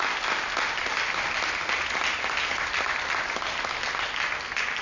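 Audience applauding steadily, with individual close claps standing out sharply from the crowd's clapping.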